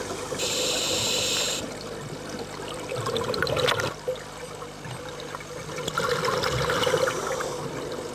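Scuba diver breathing through a regulator underwater: a hiss of inhaling about half a second in and again near the end, with bursts of exhaled bubbles in between.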